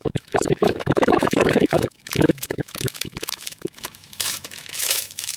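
Foil booster-pack wrappers crinkling and trading cards being handled: a dense burst of crinkling and crackle about half a second in, then lighter rustles and short card flicks.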